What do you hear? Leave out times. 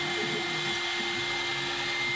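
CNC router engraving an aluminium composite panel with a carbide bit: the spindle runs with a steady high whine, and under it the axis motors hum, their pitch rising and falling as the head moves from letter to letter.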